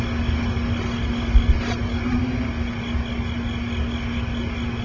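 Steady low background rumble of outdoor location noise with a constant low hum, and one short low thump about one and a half seconds in.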